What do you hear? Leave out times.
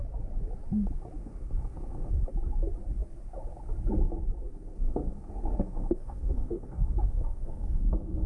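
Muffled underwater sound picked up by a camera in its waterproof housing.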